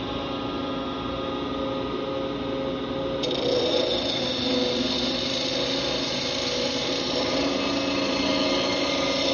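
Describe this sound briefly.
Queen City 12-inch pedestal grinder with a 36-grit stone, its motor humming steadily.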